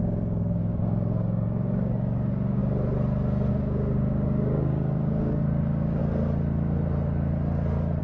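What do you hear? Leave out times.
Yamaha MT-07's 689 cc parallel-twin engine running steadily at low speed, heard close up from the rider's helmet.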